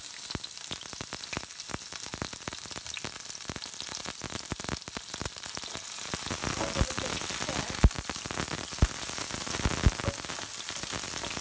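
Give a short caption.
Sliced onions sizzling and crackling in hot olive oil in a nonstick stir-fry pan over low-medium gas, with a steady crackle of small pops.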